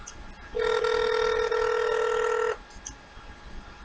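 Telephone ringback tone heard through the handset while the outgoing call waits to be answered: one steady ring about two seconds long, starting a little under a second in.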